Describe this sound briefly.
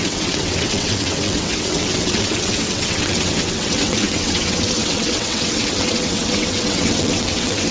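Heavy downpour: steady, dense rain hammering a lawn, street and parked cars, with water pouring off the edge of a porch roof.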